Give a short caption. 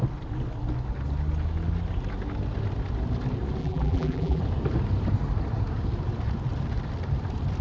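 Small car driving on a wet motorway, heard from inside.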